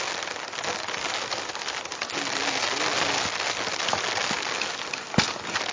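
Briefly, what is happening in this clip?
Steady heavy rain falling, with many sharp cracks and snaps scattered through it as wet branches are broken and dragged for firewood.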